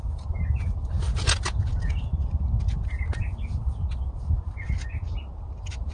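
Small woodland birds chirping in short repeated calls, over a low steady rumble, with sharp clicks and a scrape from Trangia meths stove kit being handled, loudest about one and a half seconds in.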